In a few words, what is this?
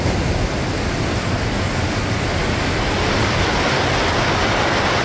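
ocean waves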